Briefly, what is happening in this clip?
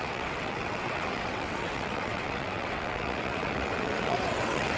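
O-scale model train rolling past close by.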